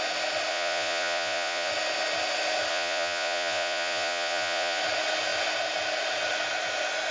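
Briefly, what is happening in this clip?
Handheld craft heat gun blowing steadily, a constant whir held over wet acrylic paint to dry it and make it bubble.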